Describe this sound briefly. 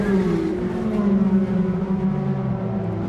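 IndyCar racing cars' twin-turbo V6 engines running at speed on an oval, their pitch falling as cars pass.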